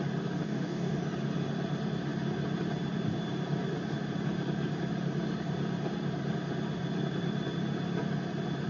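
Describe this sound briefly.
Steady low machine hum, like a running motor, with a faint thin high tone above it; it stays the same throughout.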